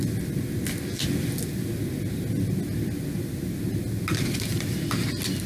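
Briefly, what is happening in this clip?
Tarot cards being handled against a steady low room hum.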